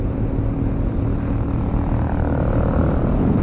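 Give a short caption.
2013 Honda Beat scooter cruising at a steady 60 to 80 km/h.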